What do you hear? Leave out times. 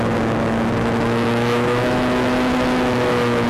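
Bickle Built Outlaw 600's 600 cc two-stroke snowmobile engine, heard very loud from onboard.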